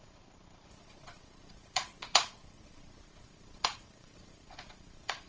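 Chrome grill cover pressed by hand into a Road Glide's plastic lower fairing, its tabs clicking into place: four short, sharp clicks, the loudest about two seconds in.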